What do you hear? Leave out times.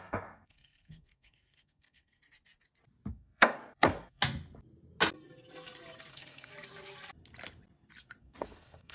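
Chef's knife striking a wooden cutting board over and over as meat and onions are cut, sometimes in quick even runs of chops, with short stretches of softer scraping between them.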